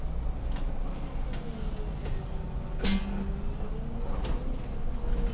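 Solaris Urbino 18 articulated city bus driving, heard from the driver's cab: a steady low engine and road rumble with a wavering whine over it, light rattles, and one sharp click about two and a half seconds in.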